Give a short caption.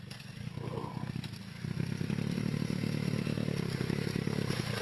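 Small motorcycle engine revving hard under load as it climbs a hill.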